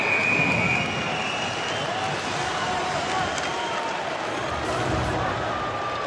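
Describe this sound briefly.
Ice hockey arena sound: crowd noise and shouting voices in the stands.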